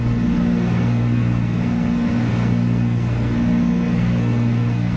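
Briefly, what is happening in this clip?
Cockpit drone of a Cessna 310's twin piston engines and propellers in flight.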